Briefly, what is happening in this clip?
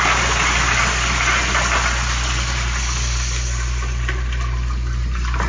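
Flushometer toilet flushing.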